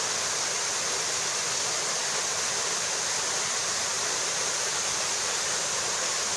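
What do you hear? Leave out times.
Artificial waterfall of many thin streams pouring off rock ledges into a swimming pool.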